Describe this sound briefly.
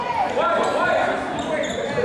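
Basketball being played in a gym: a ball bouncing on the hardwood floor, sneakers squeaking and players' indistinct calls, all echoing in the large hall.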